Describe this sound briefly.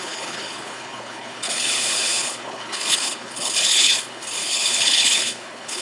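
A turning tool cuts into a mahogany blank spinning on a wood lathe, hollowing its centre, over the lathe's steady hum. The cuts come as repeated hissing passes.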